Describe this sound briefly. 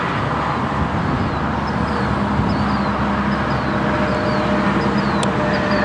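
Steady outdoor background rumble and hiss, like distant road traffic.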